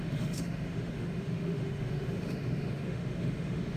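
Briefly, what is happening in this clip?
Steady low mechanical hum, even throughout, with a few faint light clicks.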